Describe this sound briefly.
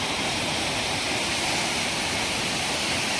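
A river in spate, brown with silt, churning white through rocky rapids: a loud, steady rush of water.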